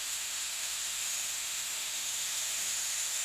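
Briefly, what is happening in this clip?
Chilies, tomato and leunca berries frying in oil in a nonstick pan, a steady sizzle, with tauco (fermented soybean paste) just added.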